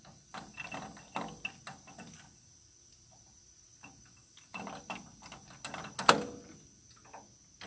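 Weinig ServoLock spindle wrench clicking and ratcheting as it is turned on a moulder's spindle nut to loosen and remove it: bursts of rapid clicks with short pauses between, and one sharp, louder click about three-quarters of the way through.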